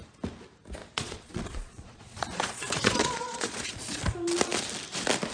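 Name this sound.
packing paper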